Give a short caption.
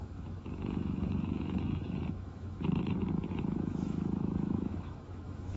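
Senior brown tabby cat purring while being stroked.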